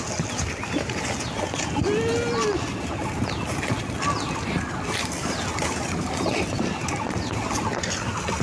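A goat bleats once, faintly, about one and a half seconds in: one short call that rises quickly and then holds. A few faint clicks and rustles follow later.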